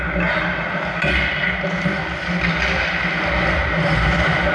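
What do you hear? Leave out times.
Ice hockey play on the rink: skates scraping the ice under a steady rink noise, with a few sharp clacks of stick or puck.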